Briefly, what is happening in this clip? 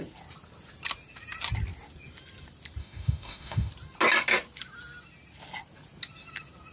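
Several sharp knocks, like chopping or striking on wood.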